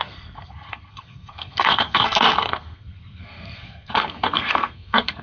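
Hands handling the opened induction cooker's plastic casing and wiring: several short bursts of clattering and rustling, the loudest about two seconds in and more near the end.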